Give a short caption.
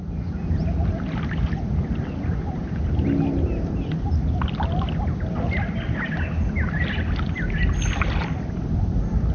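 Shallow water lapping and sloshing against a half-submerged action camera: a steady low rumble with scattered faint crackles and ticks, and a few faint bird chirps.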